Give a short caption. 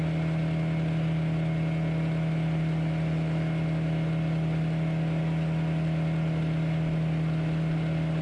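Suzuki 9.9 hp outboard motor running at full throttle, pushing a Kazanka aluminium boat along with water rushing at the hull; a factory throttle limiter may be holding the revs down.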